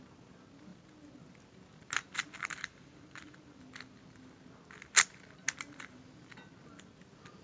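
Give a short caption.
A 3x3 puzzle cube being turned by hand: short clusters of plastic clicking and clacking as its layers turn, with brief pauses between the clusters.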